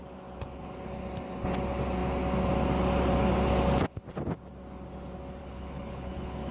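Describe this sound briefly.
Volvo B8R bus's rear-mounted six-cylinder diesel engine heard from inside the passenger cabin.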